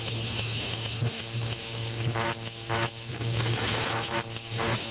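A steady electric buzz with a bright hiss over it and a few faint clicks, starting and stopping abruptly.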